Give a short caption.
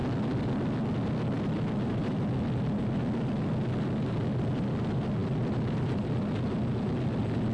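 B-25 Mitchell bomber's twin radial piston engines running steadily, a constant low engine noise with no change in pitch.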